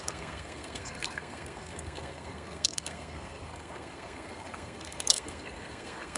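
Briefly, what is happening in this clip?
Shallow river water trickling steadily, with a few short sharp sounds scattered through it.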